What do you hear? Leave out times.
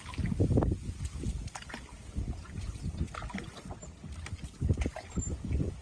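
Wind buffeting the microphone in irregular low gusts, with scattered light knocks.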